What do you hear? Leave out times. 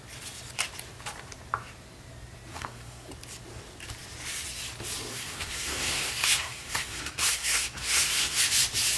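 Hands rubbing and smoothing a freshly glued paper print flat onto a cardstock cover.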